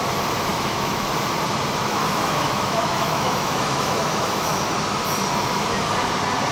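Steady background noise of an underground metro station: a low drone with hiss throughout, with no distinct events.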